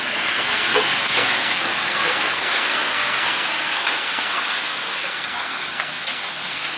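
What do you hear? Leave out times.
Steady hissing sizzle of street food cooking: skewered meat and seafood in a pot of simmering broth and over a charcoal grill, with a few light clicks.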